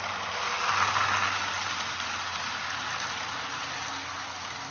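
Model train running on the layout: a steady electric-motor hum and rolling wheel noise on the track, swelling briefly about a second in.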